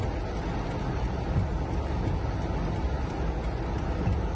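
Steady low rumble inside a car in heavy rain: rain on the car body mixed with engine and road noise, unchanging throughout.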